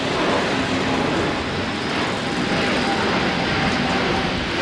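Steady jet engine noise from a Singapore Airlines Airbus A350's Rolls-Royce Trent XWB turbofans as the airliner climbs out after takeoff.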